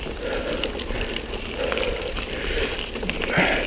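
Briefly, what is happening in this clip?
Mountain bike rolling over a loose gravel dirt track: tyres crunching on stones, with many small clicks and rattles from the bike, over a steady low rumble.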